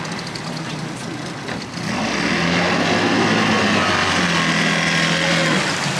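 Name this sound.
outboard motor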